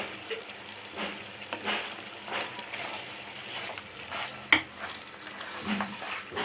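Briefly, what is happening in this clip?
A pan of mutton curry bubbling and sizzling on the heat.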